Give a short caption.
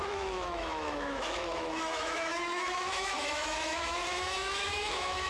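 Formula 1 car's 2.4-litre V8 engine at high revs.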